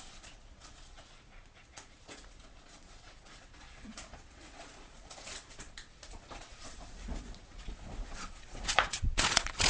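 Plastic-film-covered diamond painting canvas crinkling and rustling as it is handled: faint scattered crackles at first, then louder and denser rustling near the end as a second rolled canvas is spread out over the first.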